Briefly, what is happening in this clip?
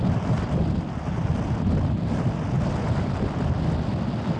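Strong wind buffeting the microphone: a loud, unbroken rumble that flutters with the gusts.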